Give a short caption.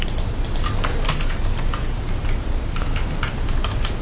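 Typing on a computer keyboard.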